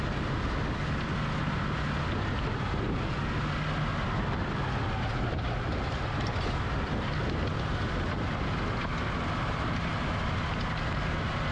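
Tractor engine running steadily as it drives a rotary tiller through a flooded rice paddy in wet puddling.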